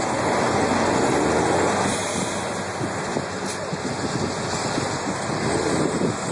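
Garbage truck stuck in deep snow with its tyres spinning: a steady rushing noise that swells about a half to two and a half seconds in.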